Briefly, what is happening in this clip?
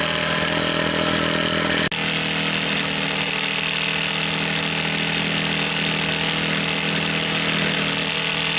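Mamod MM2 toy steam engine, a single-cylinder engine with no speed control, running flat out under steam with a steady, even mechanical whir.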